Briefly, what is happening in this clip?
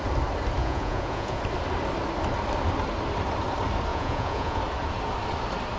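OO gauge model HST train running along the layout's track: a steady whine with an even rolling noise from the wheels on the rails.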